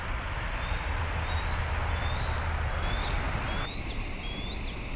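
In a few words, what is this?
bald eagle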